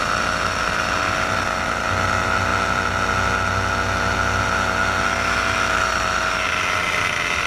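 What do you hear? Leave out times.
Paramotor engine and propeller running steadily under power in flight, close to the microphone, the engine note drifting slightly up and down with throttle.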